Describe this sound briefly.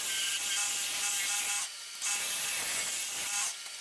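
Turning gouge cutting a spinning wood-and-acrylic blank on a lathe: a loud hissing scrape in long passes, broken by several short pauses, over a steady whine.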